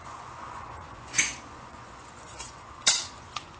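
Handling noise from a phone camera rig being moved: two sharp clicks about a second and a half apart, and a fainter one just after, over a steady room hum.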